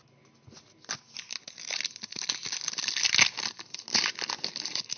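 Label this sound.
card pack wrapper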